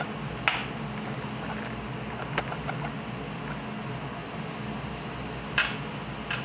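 Steady background hum of commercial kitchen equipment, with a few short, light clicks and clinks as garnish is picked from small bowls on a tray during plating; the sharpest click comes a little under a second in.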